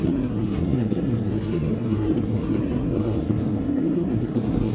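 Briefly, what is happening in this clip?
Covered hopper cars of a freight train rolling past: a steady, loud rumble of steel wheels on rail with scattered clicks over the joints.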